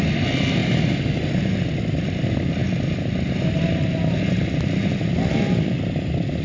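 A pack of supermoto motorcycle engines running together on a start grid, a loud, steady, dense drone.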